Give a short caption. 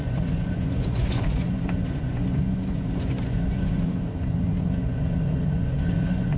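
Steady engine drone and road noise inside the cabin of a moving car.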